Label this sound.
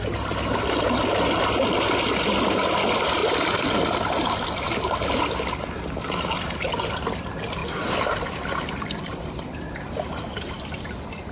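river water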